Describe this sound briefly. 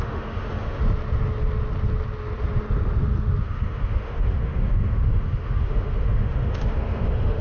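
Wind buffeting the microphone while riding a Onewheel GT electric board, a gusty low rumble throughout.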